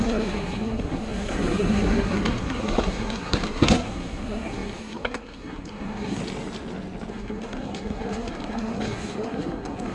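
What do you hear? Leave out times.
A Trek Slash 8 full-suspension mountain bike rolling fast down a dirt trail: a steady rushing rumble from the tyres on dirt, broken by frequent short clicks and rattles from the bike over bumps, louder and softer as the speed changes.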